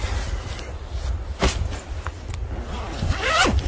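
Zip on a fabric hammock carry bag being pulled open near the end, a short rising rasp. A single sharp click about one and a half seconds in.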